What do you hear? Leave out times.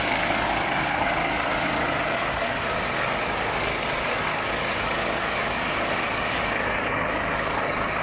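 Small TK14 tractor with a front-mounted mulcher running steadily while cutting tall grass, its engine note wavering slightly a few times as the load changes.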